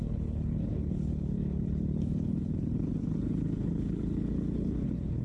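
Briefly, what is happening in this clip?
Honda CRF450L's single-cylinder four-stroke engine running under way on a trail ride, the revs rising and falling repeatedly as the rider works the throttle.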